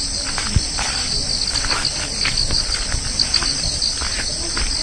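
Steady high-pitched chorus of insects, crickets among them, with scattered light footsteps on a grassy footpath.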